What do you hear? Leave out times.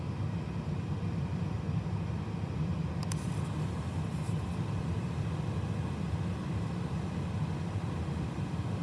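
Steady low rumble of an Airbus A320's jet engines idling, heard from inside the aircraft while it waits short of the runway.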